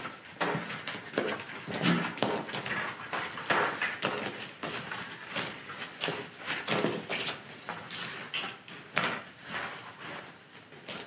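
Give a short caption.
Clods of mud and small stones dropped and patted onto a rug, with gloved hands scraping and spreading loose dirt over it: irregular soft thuds and knocks with gritty rubbing between them.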